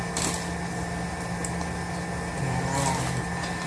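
A steady low hum with a fixed pitch, under faint rustles of objects being handled, and a brief faint murmur of a voice about three seconds in.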